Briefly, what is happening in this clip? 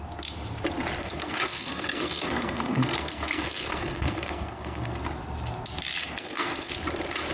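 Hand tools working on a dirt bike engine's gear-shift mechanism: irregular metal clicking and clinking of a ratchet, wrench and loose engine parts.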